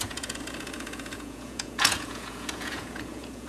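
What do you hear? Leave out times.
Pioneer CT-M55R cassette changer's mechanism unloading a cassette from the playback deck and carrying it back to the loading area: a click.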